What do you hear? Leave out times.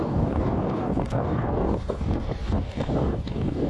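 Wind buffeting the microphone of a camera riding on a moving road bicycle: a loud, steady rush, heaviest in the low end.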